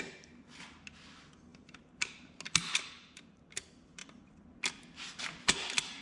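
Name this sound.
engine gearbox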